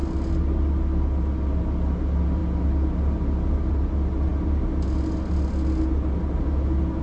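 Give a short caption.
A vehicle driving over snow.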